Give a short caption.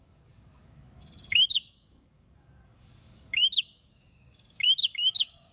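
Caged tailorbird (prenjak) calling.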